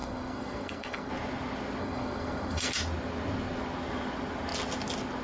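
Small metal parts (washers, screws and the carriage's bearing wheels) clicking and clinking as they are handled and set down on a wooden worktable: a couple of faint clicks about half a second in, a sharper click about two and a half seconds in, and a few more near the end, over a faint steady hum.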